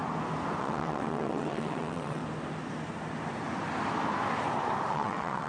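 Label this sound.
excavator engine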